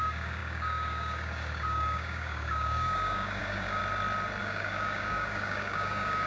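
Vehicle reverse alarm beeping steadily about once a second, each beep about half a second long, over the machine's engine running; the engine note shifts about two and a half seconds in. The sound cuts off abruptly near the end.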